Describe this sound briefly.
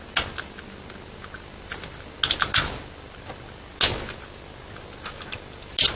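Scattered sharp clicks and taps of hands on hard plastic, a dozen or so at irregular intervals, some in quick little clusters.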